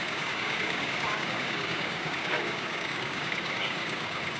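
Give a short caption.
Black straight-stitch sewing machine running steadily, stitching through layered fabric.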